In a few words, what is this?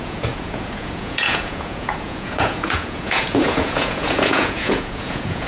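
packaging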